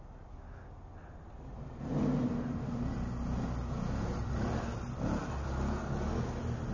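Motorcycle engines running, getting louder about two seconds in and staying up as a rider wheelies a small motorcycle nearby.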